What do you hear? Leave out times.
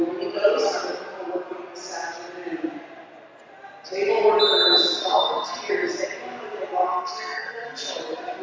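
Voices talking indistinctly in a large, echoing hall, with occasional thumps and a few brief high squeaks.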